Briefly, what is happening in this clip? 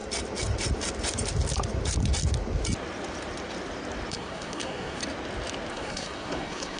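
Cleaver knocking on a wooden chopping block while cutting up fish.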